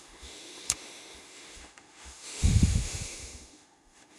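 Wind buffeting and handling noise on a body-worn camera's microphone while fishing with a spinning rod: a single sharp click about a second in, then a louder rumbling gust around three seconds in that fades away.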